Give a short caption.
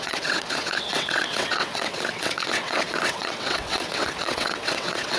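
Bow drill in use.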